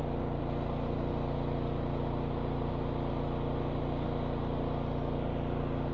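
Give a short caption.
An engine running steadily.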